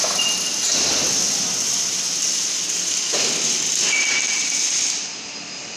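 Workshop background noise: a steady rushing hiss whose upper part drops away about four and a half seconds in, with a few scattered knocks.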